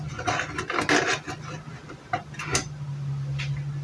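Scattered light taps and crinkles of a thin plastic bottle as a whole mackerel is pushed down into it, the sharpest tap about a second in, over a steady low hum.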